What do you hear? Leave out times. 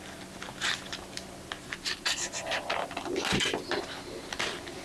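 Paper and thin card being handled.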